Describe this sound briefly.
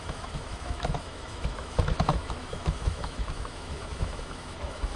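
Typing on a computer keyboard: irregular keystroke clicks over a steady low background rumble.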